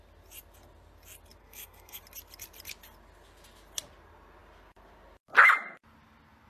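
Small scissors snipping a Yorkshire terrier's fur: a run of quick light snips over a low hum. About five and a half seconds in, a single short, loud dog bark. A steady held tone begins near the end.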